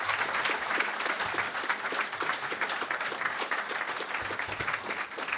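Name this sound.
applause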